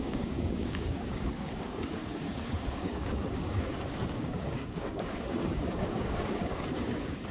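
Steady rushing wind noise on the microphone as the filmer moves down a snowy slope, blended with the hiss of sliding over snow.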